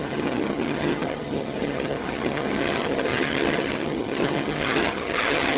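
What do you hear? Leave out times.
Snowboard riding down a slope.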